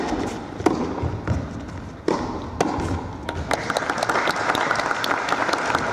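A few sharp tennis-ball strikes off racket and court in quick succession, then light applause from a small crowd in an indoor hall, starting about halfway through, as the point ends.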